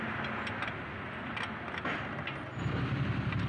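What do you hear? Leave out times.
A motor vehicle's engine running nearby.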